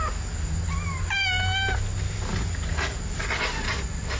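A domestic cat meowing: a short meow at the start, a faint chirp about a second in, then a longer, louder meow about one and a half seconds in that falls slightly in pitch.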